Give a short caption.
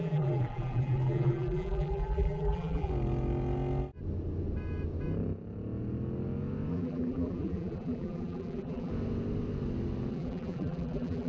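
Chevrolet Camaro SS's 6.2-litre V8 at full throttle in a race, its pitch climbing and dropping back at each upshift, heard from inside the cabin.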